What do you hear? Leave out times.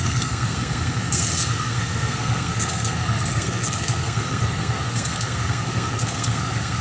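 Two diesel-electric locomotives at the head of an empty tank-car train running at low power as the train departs.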